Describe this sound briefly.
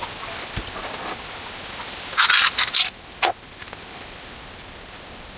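Small metal engine parts clicking and clinking against an aluminium motorcycle crankcase half as they are handled and fitted.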